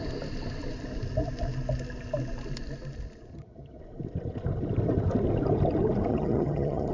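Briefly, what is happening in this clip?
Muffled underwater noise with bubbling and gurgling from scuba divers' exhaled air.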